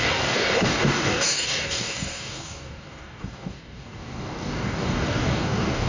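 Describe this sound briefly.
Passenger train coaches rolling past close by, their wheels knocking over rail joints in a fast, uneven clickety-clack over a steady running rumble.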